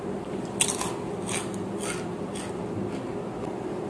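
Crispy fried macaroni papad being bitten and chewed, with short dry crunches about twice a second.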